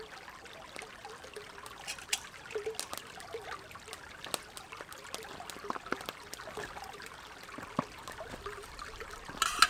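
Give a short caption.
Small forest creek trickling over stones, with scattered sharp clicks.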